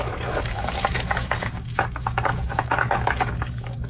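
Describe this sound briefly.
A plastic zip-top bag crinkling as hands rummage through the loose costume jewelry inside it, with scattered small clicks.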